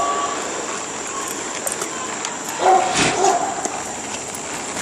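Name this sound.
horse hooves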